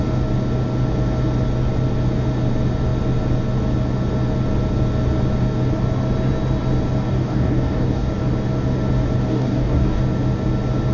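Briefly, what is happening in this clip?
Steady cockpit noise of a Learjet 45 on final approach: the rush of airflow and the hum of its turbofan engines, with several steady tones held at one pitch throughout.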